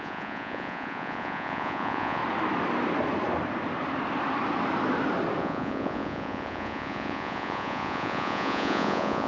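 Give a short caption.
Road traffic: several vehicles, including a small truck, drive past one after another, each swelling up and fading away.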